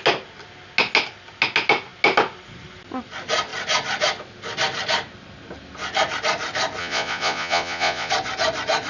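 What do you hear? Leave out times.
Wooden mallet striking a chisel as it pares the edge of a wooden slab.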